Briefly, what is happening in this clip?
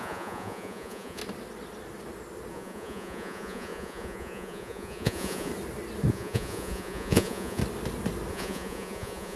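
Honeybees buzzing steadily around an open hive: the hum of a whole colony.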